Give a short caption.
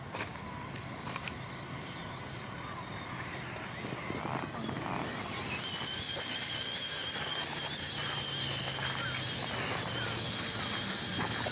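Radio-controlled Losi Night Crawler rock crawler's electric motor and gear drive whining as the truck crawls over gravel and rock.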